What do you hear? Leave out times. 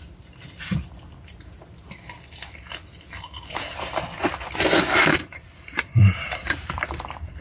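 A person chewing and biting into New York style crust pepperoni pizza close to the microphone.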